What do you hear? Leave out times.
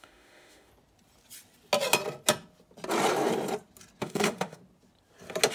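Handling noise from a stepper motor driver being moved around inside a metal rack-mount enclosure.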